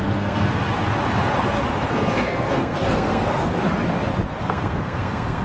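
Steady road-traffic and engine noise, with a low engine hum at the start and again near the end.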